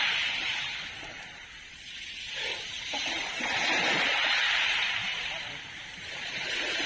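Small waves washing onto a gravel beach: a hiss that swells and fades, once at the start and again about three and a half seconds in.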